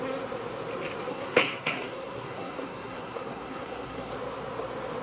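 A large cloud of honeybees buzzing in a steady hum, disturbed and airborne after being dumped into a hive box. A short knock comes about one and a half seconds in.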